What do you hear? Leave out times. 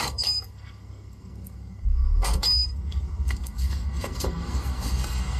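Battery-tab spot welder firing onto the nickel strips of 18650-type lithium-ion cells.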